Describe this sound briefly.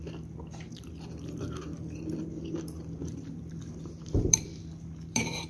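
A person eating noodle soup: quiet chewing.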